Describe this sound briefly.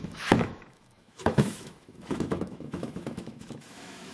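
Cardboard box and foam packaging being handled: a series of thunks, knocks and scrapes as the box is opened and its foam insert lifted out.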